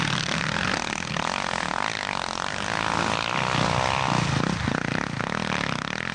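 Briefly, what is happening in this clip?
Motocross bikes racing past on a sand track, their engines revving up and down as they go by.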